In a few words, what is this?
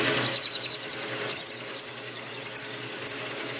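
lathe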